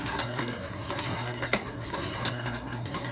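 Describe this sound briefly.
Electric sewing machine top-stitching through vinyl.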